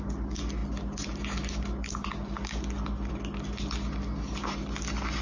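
Close-miked chewing and crunching of candy: irregular crisp clicks and crackles from the mouth, over a steady low hum.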